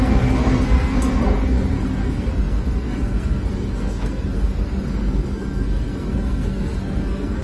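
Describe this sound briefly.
Low, steady train rumble heard from inside a Class 450 electric multiple-unit carriage standing at a station platform.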